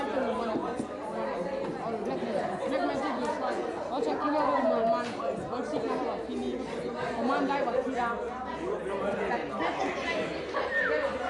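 Many students' voices talking over one another in a classroom, a steady chatter of group discussion with no single voice standing out.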